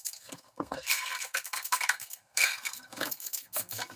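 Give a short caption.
Steel pointing trowel working lime mortar: repeated irregular scrapes and light clinks as mortar is scraped off a board and pressed into the joints of a stone wall.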